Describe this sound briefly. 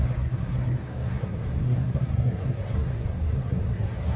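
Bus engine running as the bus drives along, heard inside the passenger cabin as a steady low drone with small rattles and clicks.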